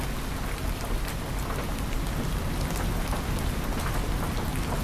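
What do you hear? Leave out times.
Cold, hard spring rain falling steadily, with many individual drops ticking sharply on nearby surfaces.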